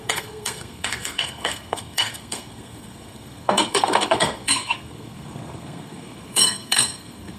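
A spoon clinking and scraping against a ceramic plate and a glass mixing bowl as shredded chicken is knocked off into the bowl. There is a run of short sharp clinks, a busier flurry a little past halfway, and two loud knocks later on.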